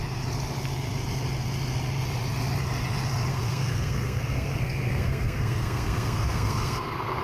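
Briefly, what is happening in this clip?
A vehicle engine idling steadily: a constant low hum over a noisy background.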